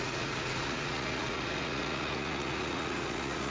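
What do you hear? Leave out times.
BCS rear-tine tiller's small gasoline engine running steadily under load while its tines break up lawn soil.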